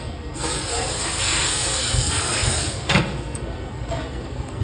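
Compressed air hissing for about two and a half seconds from a pneumatic screen printing machine as it cycles, ending in a short knock about three seconds in.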